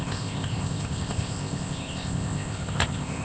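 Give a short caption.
Rice-field ambience: insects trilling and small birds chirping over a low, steady rumble, with a few faint clicks.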